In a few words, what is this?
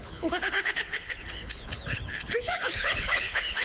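laughter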